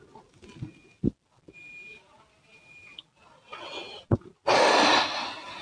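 A man exhales once into a clip-on microphone, a long breathy sigh-like breath out of cigarette smoke about five seconds in, after two faint short clicks.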